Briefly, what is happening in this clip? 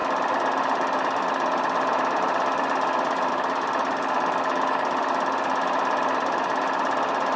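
A machine running steadily with a fast mechanical rattle and a constant hum.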